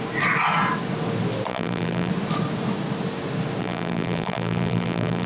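Computer mouse clicking twice, about a second and three quarters in and again about four seconds in, each click a quick pair of sharp ticks. A brief soft hiss comes under half a second in.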